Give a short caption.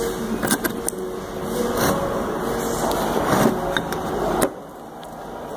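Sharp metallic clicks and taps as a new rear brake pad is pressed and seated into a caliper mounting bracket by hand. There are about eight clicks.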